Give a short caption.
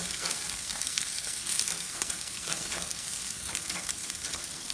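Chicken yakitori skewers sizzling on a hot gas grill, with metal tongs clicking against the grate as the skewers are turned.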